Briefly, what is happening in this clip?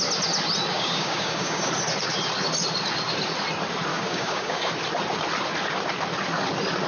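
Bass boat's outboard motor running steadily at low speed in gear, pushing the boat up onto its submerged trailer, with the propeller churning water.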